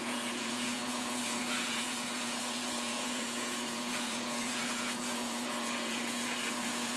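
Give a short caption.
Shop vacuum running steadily with a constant motor hum and rushing airflow, its crevice tool sucking up cutting debris along the edges of a cut floor opening.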